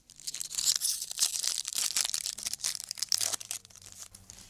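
Foil wrapper of a Yu-Gi-Oh booster pack being torn open and crinkled by hand: a dense crackling rustle with sharp clicks for about three seconds, loudest in the first half and fading out before the end.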